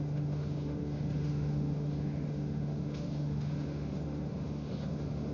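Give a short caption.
A steady, unbroken low engine hum, with faint scattered ticks over it.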